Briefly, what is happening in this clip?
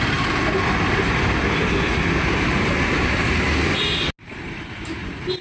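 Roadside traffic noise.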